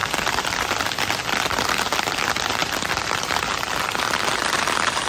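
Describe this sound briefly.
Light rain pattering, a dense fine crackle of drops.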